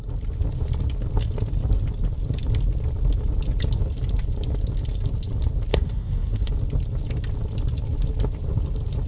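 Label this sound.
fire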